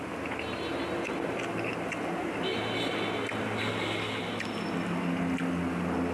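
A person chewing and eating, with scattered sharp little clicks, over a steady low hum.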